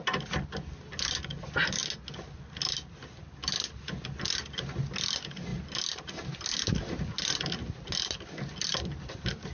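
Ratchet wrench being swung back and forth to undo a brake caliper bolt. Its pawl clicks in short bursts, roughly one every three-quarters of a second, starting about half a second in.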